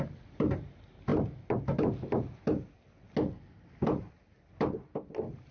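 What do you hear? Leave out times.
Hammer driving nails into the wooden planks of a boat hull.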